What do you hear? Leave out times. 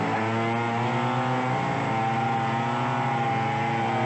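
Stihl two-stroke chainsaw running loud and continuously while cutting an old mango limb into firewood rounds.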